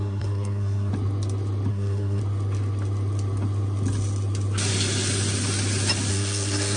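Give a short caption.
Sliced king oyster mushrooms frying in a nonstick frying pan.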